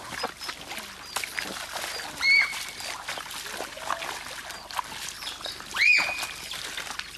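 Footsteps splashing through shallow muddy water and crunching over stones, with two short, loud, high whistled calls, one about two seconds in and a louder one about five and a half seconds in.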